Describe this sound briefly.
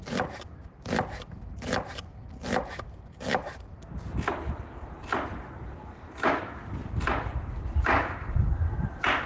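Cleaver slicing a red onion on a wooden cutting board.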